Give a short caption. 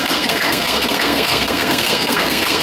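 Monotype composition caster running and casting type.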